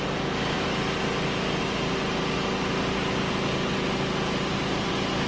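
Steady low engine hum with a held tone, running at an even level without rising or fading.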